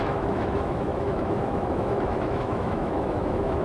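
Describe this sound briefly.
Steady road noise of a car driving at highway speed: tyre rumble and wind, with a constant low hum.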